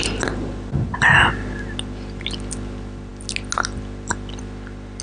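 Soft, close-miked mouth sounds into a small clip-on microphone held at the lips: a few scattered wet clicks and a short breathy puff about a second in.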